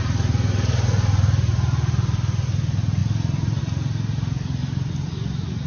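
A vehicle engine running, heard as a steady low hum that swells about a second in and then slowly fades, as if passing by.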